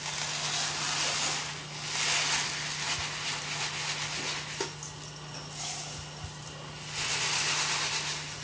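Dry rice poured from a cardboard box into a pot: a hissing rattle of grains in several pours of a second or two each. A steady low electrical hum lies underneath.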